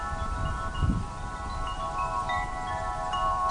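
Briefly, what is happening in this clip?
Wind chimes ringing, many metal notes struck at irregular moments and left to ring over one another.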